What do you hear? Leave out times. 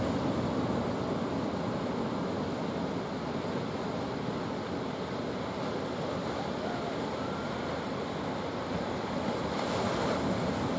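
Surf breaking on a beach.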